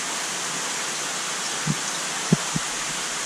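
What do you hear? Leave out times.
A steady rush of flowing water.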